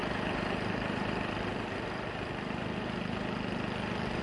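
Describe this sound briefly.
Steady drone and rumble of a CSX intermodal freight train, its diesel locomotives pulling trailer and container cars across a steel truss bridge.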